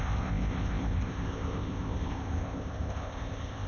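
Outdoor air-conditioner unit running with a steady hum, with a single short bump about a second in.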